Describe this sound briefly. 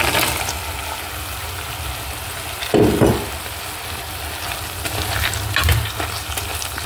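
Chopped chilies and onion frying in oil in a metal pot, sizzling steadily, while a wooden spoon stirs them with many short knocks and scrapes against the pot. The mix is being cooked down and caramelized into chili oil.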